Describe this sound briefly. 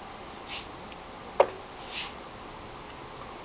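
Light clicks and scrapes of a Phillips screwdriver turning out small screws from a circuit board in a plastic control-panel housing.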